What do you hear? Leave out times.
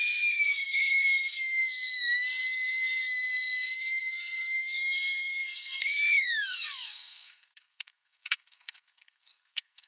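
Handheld LITH trim router with a round-over bit running at high speed with a high whine as it rounds the edge of a wooden bed slat.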